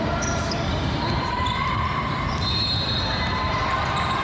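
Basketball game sound in a large, echoing gym: a ball bouncing and players' sneakers on the court, with a short high shoe squeak about two and a half seconds in. Distant voices echo under it all.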